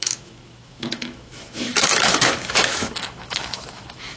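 Paper bag rustling and crinkling as a plastic surprise egg is pulled out of it, with a few light plastic clicks. The rustling is loudest about two to three seconds in.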